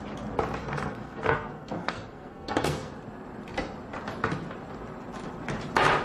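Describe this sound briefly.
Battery cables being handled and connected to the terminals: a series of irregular clicks and knocks.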